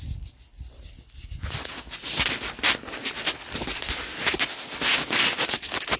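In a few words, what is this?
brush rustling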